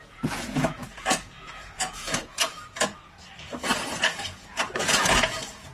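A screwdriver clicks and scrapes against the screws of a GX160-type small engine's recoil starter cover, with irregular knocks as the cover is handled. A longer, louder scrape comes a little past halfway.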